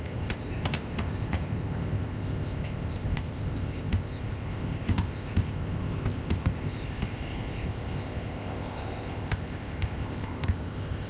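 Basketball bouncing on an outdoor hard court during a pickup game, a string of sharp thuds at irregular intervals over steady low background noise.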